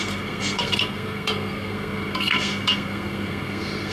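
A handful of light clinks from a steel bowl as chopped tomatoes are tipped out of it into a bowl of chopped vegetables, the loudest about two and a half seconds in, over a steady low hum.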